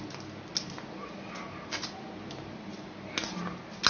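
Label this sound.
kitchen utensils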